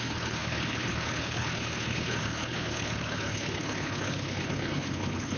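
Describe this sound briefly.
Tractor diesel engine running under way as the tractor works a field, pulling a tillage implement through dry soil.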